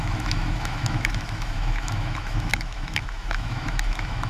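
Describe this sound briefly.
Steady rush of wind, rain and wet-road tyre noise from a Yamaha X-City scooter riding at speed in heavy rain, with a low engine rumble underneath and scattered sharp ticks.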